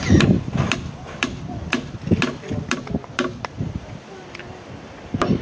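Hammer blows on the wooden stakes of a canoe's outrigger float, about two knocks a second, with a short pause in the middle.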